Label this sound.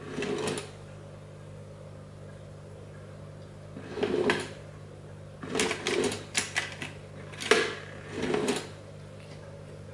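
toy motor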